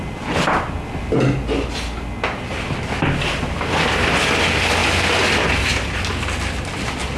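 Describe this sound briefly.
Handling noise from adjusting a clamshell reflector on its light-stand mount and tightening a plastic wing nut: scattered clicks and knocks.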